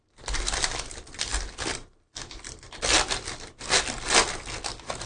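Foil wrappers of Panini Prizm football hobby packs crinkling and tearing as packs are ripped open by hand, in three stretches of crackly rustling with short silent gaps between.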